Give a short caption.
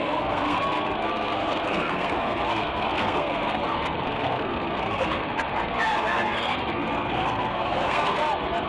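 Loud, steady din from a bumper-car ride, with voices of riders and onlookers mixed in.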